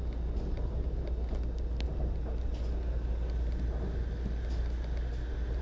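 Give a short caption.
On-board running noise of a Shonan Monorail 5000 series suspended car, a rubber-tyred train hanging from an overhead beam.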